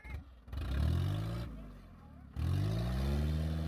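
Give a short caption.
Engine of a tracked rice carrier loaded with rice bags, revving up and down again and again as it churns through deep mud.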